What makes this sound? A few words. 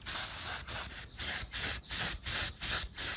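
spray paint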